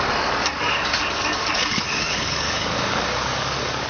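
Single-engine piston light aircraft running at low power on the ground, engine and propeller making a steady, loud drone. A few light clicks sound in the first two seconds.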